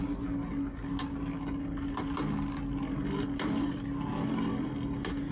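Two small Beyblade Burst spinning tops whirring steadily on a clear plastic stadium floor, with six sharp clicks as they collide.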